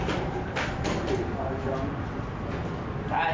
四號公園, Zhonghe Dist., New Taipei City - playing cards and chess
A group of middle-aged people playing cards and chess, In Park
Sony Hi-MD MZ-RH1 +Sony ECM-MS907